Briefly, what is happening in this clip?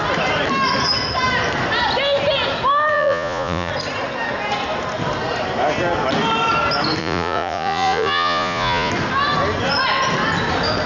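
A basketball being dribbled and players' sneakers squeaking on a hardwood gym floor during play, with scattered voices from players and spectators.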